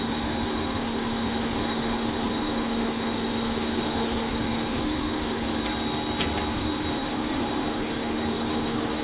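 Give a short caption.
Electric pressure washer running steadily, its motor and pump giving an even whine with a high tone over the hiss of the water jet.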